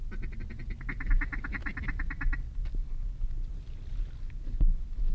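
A duck call blown in a fast, even chatter of quacks, about nine a second for a little over two seconds, calling to incoming ducks. A single sharp knock about four and a half seconds in.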